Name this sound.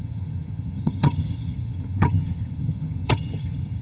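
basketball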